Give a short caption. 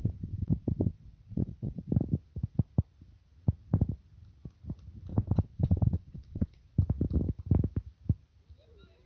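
Irregular low thumps and rumble on the microphone.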